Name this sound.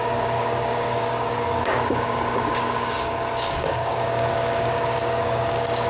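hot oil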